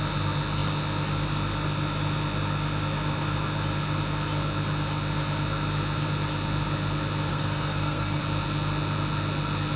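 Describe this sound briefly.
Aquarium air pump humming steadily, with a constant hiss.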